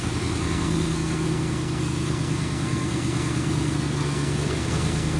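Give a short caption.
Turbocharged 4.8-litre V8 of a 2006 Chevy Silverado idling steadily.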